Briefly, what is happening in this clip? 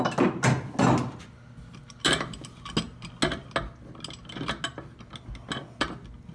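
Old iron C-clamps being handled on a clamped wood block: irregular metallic clinks and knocks.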